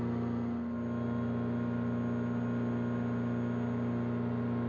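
Engine and propeller of an ASG 32 Mi self-launching glider running with a steady drone, heard inside the cockpit.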